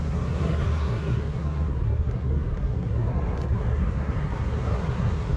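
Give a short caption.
Steady outdoor background noise, a continuous low rumble like road traffic, with no speech.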